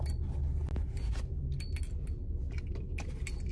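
A bunch of keys on a keyring jangling in the hand, a string of short, irregular metallic chinks and clinks.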